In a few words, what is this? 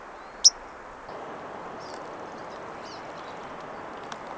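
bird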